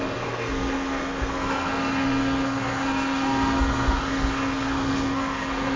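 Upright vacuum cleaner running: a steady motor hum over a constant rush of air noise.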